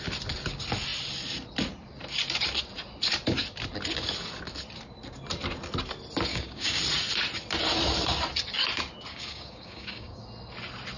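Paper plate rustling and scraping as it is folded, pressed flat by hand and creased, then opened out. A run of louder rubbing strokes falls about six to nine seconds in.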